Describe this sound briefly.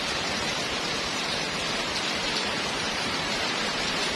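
Heavy rain pouring down on a paved street, a steady, even hiss with no let-up.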